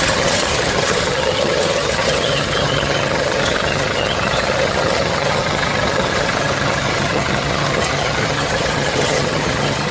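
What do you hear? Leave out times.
Nissan Patrol 4x4 engine running at low revs as the vehicle crawls slowly over a rutted off-road track.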